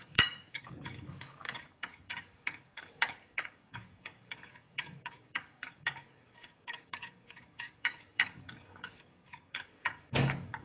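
Metal spoon clinking against a glass bowl, about four clicks a second, as sugar and vanilla flan powder are stirred together. One louder click comes about half a second in.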